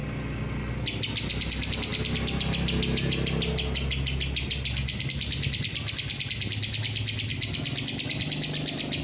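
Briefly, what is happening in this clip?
Fischer's lovebird giving its long 'ngekek' chatter.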